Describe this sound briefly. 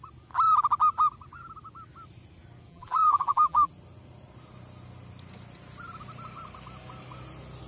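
Zebra dove cooing: rapid staccato trains of coos.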